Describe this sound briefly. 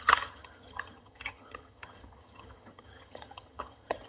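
Light clicks and taps of a gaming chair's cover and fittings being handled and lined up.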